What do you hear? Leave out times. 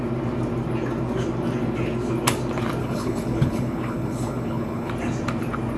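Smith & Wesson SD9 VE pistol handled in the hands: faint scrapes and small taps.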